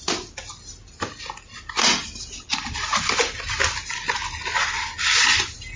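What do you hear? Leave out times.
Small cardboard box being opened by hand: a few sharp snaps of card.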